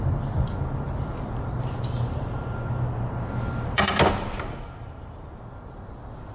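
A metal ruler is set down on a plywood board, making a short clatter about four seconds in, over a low steady hum.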